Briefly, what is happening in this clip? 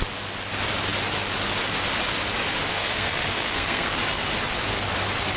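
Static from a FlexRadio FLEX-3000 software-defined receiver tuned through the 22-metre shortwave band between stations: a steady hiss of band noise with a few faint whistling tones.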